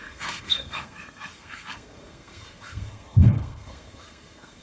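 A pug panting in faint, rhythmic breaths, with one louder short dog sound about three and a half seconds in.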